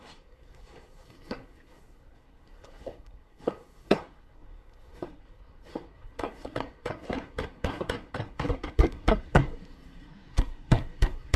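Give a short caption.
Knife chopping raw lamb on a wooden cutting board.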